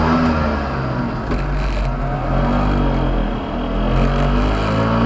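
Piaggio Ape 50's small two-stroke single-cylinder engine pulling away, heard from inside the cab. Its note rises and falls a couple of times as it accelerates.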